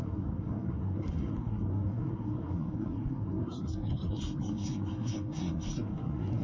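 Steady low rumble of a car's engine and road noise, heard inside the cabin while driving, with a short run of faint light clicks about halfway through.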